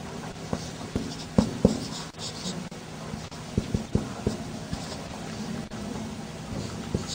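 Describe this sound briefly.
Marker pen writing on a whiteboard: faint squeaks of the felt tip with small taps as strokes begin and end, in short spells with pauses between.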